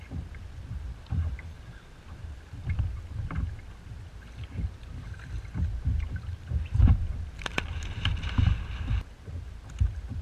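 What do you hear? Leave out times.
Strong gusty wind buffeting the microphone in uneven low rumbles, with scattered small knocks and clicks around the kayak.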